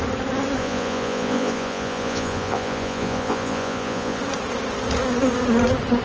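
Many honeybees buzzing in a steady hum around an opened hive, with one light click about two and a half seconds in.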